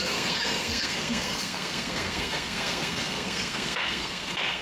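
Newborn piglets squeaking: a few faint, high squeaks in the first second, then two short, sharp squeals about four seconds in.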